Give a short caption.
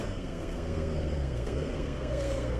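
Benelli 302R motorcycle's parallel-twin engine heard from on board while riding.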